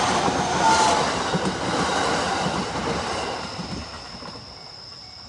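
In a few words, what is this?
train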